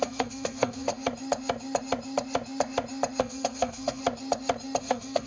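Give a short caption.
Stuart beam model engine running steadily.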